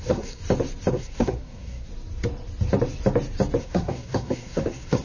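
Wooden rolling pin rolling spinach paratha dough back and forth on a marble board: a quick run of rubbing strokes, about three a second, with a brief pause about two seconds in.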